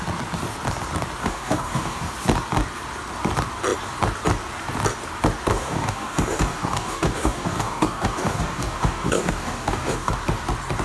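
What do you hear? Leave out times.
Fingertips and fingernails tapping fast on a pool brick and the hard surface beside it, in quick irregular patterns.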